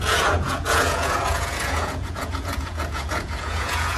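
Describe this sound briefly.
Pencil scratching along a steel straight edge as a layout line is drawn on a taped ebony fingerboard blank, a continuous rubbing stroke over a steady low hum.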